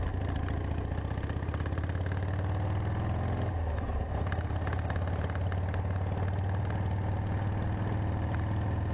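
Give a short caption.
Harley-Davidson Sportster XL883's air-cooled V-twin engine running under way, steady and loud. Its pitch falls and climbs again several times with the throttle.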